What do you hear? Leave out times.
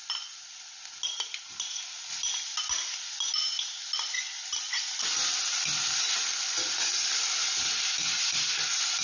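Minced garlic sizzling in olive oil in a stainless steel saucepan, with scattered crackles and pops.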